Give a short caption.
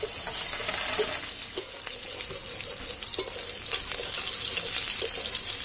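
Slit green chillies and raw mango pieces sizzling in hot oil in a kadai, with a tempering of dried red chillies and mustard seeds, while being stirred; scraping and light taps sound against the pan.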